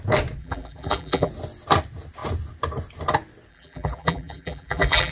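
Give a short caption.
Irregular clicking and knocking of hard plastic parts as a washing machine's white plastic clutch and gear assembly is handled and worked into place on the gearbox shaft.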